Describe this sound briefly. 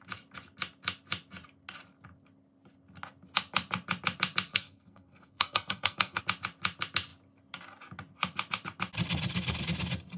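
A chef's knife chopping quickly on a wooden cutting board, dicing peppers and a potato, in runs of rapid taps with short pauses.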